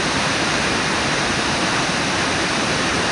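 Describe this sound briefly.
Brooks Falls, a low river waterfall, pouring over its lip and rushing through the rapids below: a steady, even rush of white water with no breaks.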